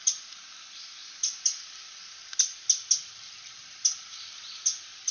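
Eurasian wren giving short, sharp, high clicking call notes, about nine of them at irregular intervals, some in quick pairs or runs of three.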